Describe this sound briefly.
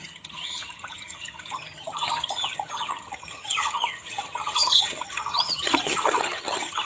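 Rice being washed by hand in a steel bowl.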